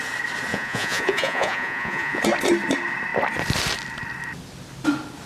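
Kitchen tap running, a steady rush with a faint thin whistle, with a few knocks and rustles of kitchen handling over it; it stops about four and a half seconds in, leaving quieter handling sounds.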